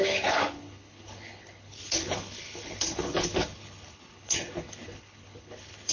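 A long steel spatula stirring and scraping thick banana-flower and potato curry in a steel kadai. There are a few sharp metal clinks where the spatula knocks against the pan.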